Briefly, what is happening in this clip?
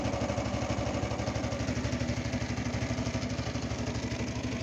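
Homemade garden tractor's engine running at a steady speed, turning a belt-driven Suzuki Bandit 1200 motorcycle alternator fitted to charge the battery.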